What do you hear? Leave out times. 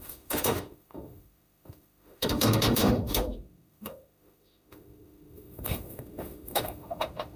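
Clanks and scrapes of a metal shovel working in the open firebox of an outdoor wood boiler, in several separate bursts.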